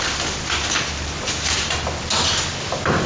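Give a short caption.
Irregular light clicks, taps and short scratches of students working at classroom desks with pens, paper and books.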